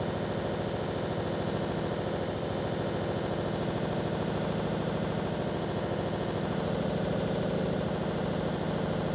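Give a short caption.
Pedestal buffer running at constant speed: its motor hums evenly and the cloth buffing wheel spins.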